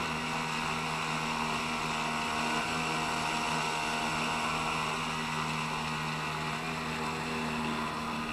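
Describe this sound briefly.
Small outboard motor driving a small boat.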